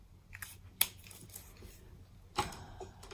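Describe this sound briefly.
Plastic caps of fine-line marker pens clicking as the pens are uncapped and swapped: a few sharp, separate clicks.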